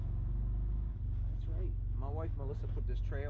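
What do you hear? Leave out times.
Side-by-side UTV running and driving, a steady low engine rumble throughout.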